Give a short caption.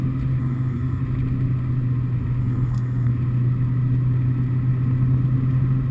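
Ford Focus RS engine driven hard on a race circuit, heard from inside the cabin.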